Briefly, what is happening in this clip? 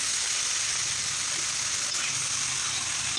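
Fiddlehead ferns and potato pieces sizzling as they are stir-fried in a large wok, with the metal spatula scraping and clinking against the pan.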